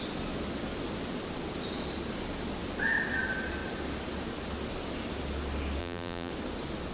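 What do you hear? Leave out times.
Birds calling over a steady background hiss.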